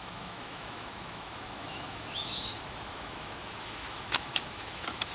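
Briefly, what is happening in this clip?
Steady outdoor background with a few short, faint bird chirps.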